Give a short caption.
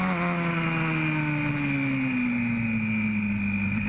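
YCF 125cc four-stroke pit bike engine under hard riding, heard from on the bike. Its pitch climbs under acceleration, drops abruptly at gear changes and falls away off the throttle into corners, several times over.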